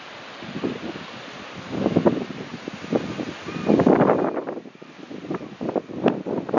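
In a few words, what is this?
wind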